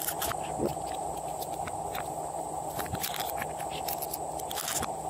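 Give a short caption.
Scattered soft clicks and sticky crackles of fingers handling a silicone mold and pressing into slime, over a steady low background hum.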